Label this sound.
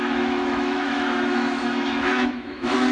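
steam whistle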